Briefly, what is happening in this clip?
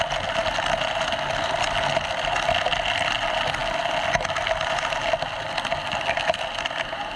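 Fire hose spraying water under pump pressure.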